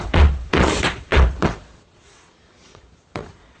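Irish dance hard shoes striking a floor mat in a quick run of taps and stamps from a hornpipe step. The run stops a little under two seconds in, and a single tap comes near the end.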